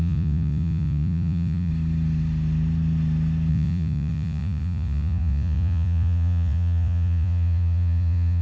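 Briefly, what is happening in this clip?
Personal watercraft (jet ski) engine blipped up and down in four short revs.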